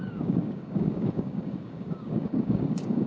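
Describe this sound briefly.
Wind buffeting the microphone, a gusty low rumble that rises and falls.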